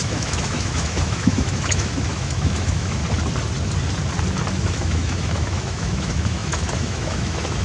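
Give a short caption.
Rain falling steadily, an even hiss with a few faint taps and clicks.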